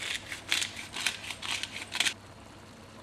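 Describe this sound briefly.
Mushroom risotto simmering in a frying pan, with a soft bubbling.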